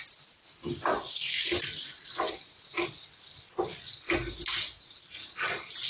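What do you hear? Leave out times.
Hot oil in a wok crackling faintly and dripping as fried chicken pieces are lifted out with a spatula, with scattered light clicks and taps of the spatula against the pan.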